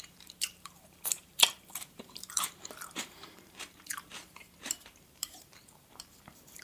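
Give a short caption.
A person chewing food close to the microphone, with many small, sharp wet mouth clicks scattered throughout.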